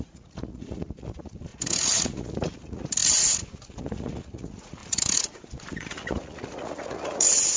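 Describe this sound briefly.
Hunter 260 sailboat's jib sheet winch ratcheting in about six short bursts as the jib sheet is hauled in to trim the sail.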